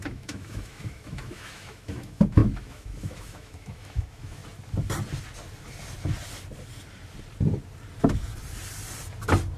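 Handling noise in a small wooden camper interior: a wooden tabletop being lifted and set aside, then seat cushions being shifted into place, giving about half a dozen separate knocks and thumps over a soft shuffle.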